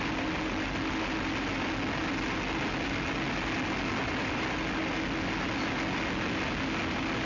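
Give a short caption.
Steady in-car drone of a car's engine and tyres on the highway, picked up by a dashcam, with a constant low hum under an even rushing noise.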